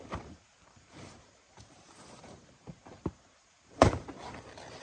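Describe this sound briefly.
A few scattered knocks and thuds.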